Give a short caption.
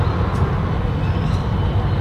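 Steady street traffic noise, an even rumble of passing road vehicles with a few faint ticks.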